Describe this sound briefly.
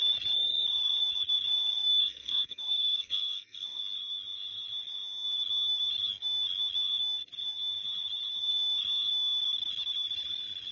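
Face-mask making machine running, with a steady high-pitched whine held without a break over a low hum and light mechanical clatter.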